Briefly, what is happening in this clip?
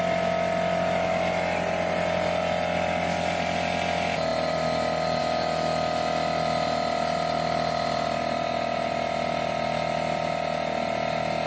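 Craftsman 6-gallon oil-free pancake air compressor running steadily as its pump fills the tank, pressure building now that the tank's bleeder valve is closed.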